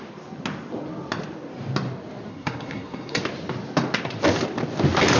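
Footsteps going down hard stairs, a shoe click about every 0.7 seconds, then a louder scuffle of clothing and a bump near the end as one person shoves past another.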